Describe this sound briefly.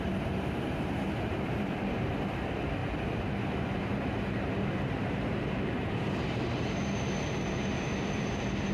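E7 series Shinkansen trainset pulling out of a station platform.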